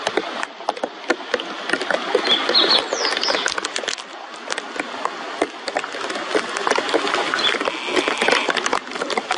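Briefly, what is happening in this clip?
Rain pattering in many sharp, irregular drops.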